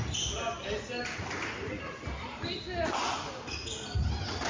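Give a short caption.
Squash balls striking court walls and floor, sharp knocks scattered irregularly, over steady chatter of spectators' voices in a large hall.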